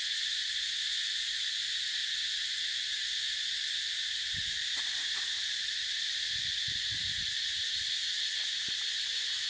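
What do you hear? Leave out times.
A dense insect chorus drones steadily at a high pitch.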